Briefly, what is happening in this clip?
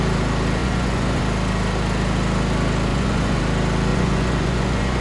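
Tractor engine running at a steady, unchanging speed.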